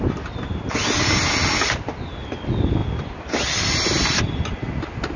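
Power drill with a Torx bit backing screws out of a stainless steel dishwasher, run in three short bursts of about a second each, with clicks and rattles of the screws and bit between.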